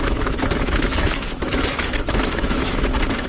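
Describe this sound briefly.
Electric mountain bike's tyres rolling fast over a rocky gravel trail, with a constant crunching rattle of stones and bike parts, wind buffeting on the camera, and a faint steady hum underneath.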